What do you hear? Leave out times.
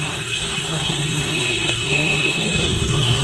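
Several small motorcycles running at speed close by, a continuous low rumble of engines and road noise, with a steady high-pitched tone over it throughout.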